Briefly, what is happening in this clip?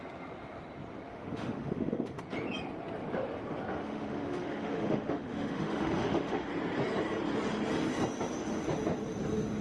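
Freight train hauled by British Rail Class 66 diesel locomotives passing at low speed.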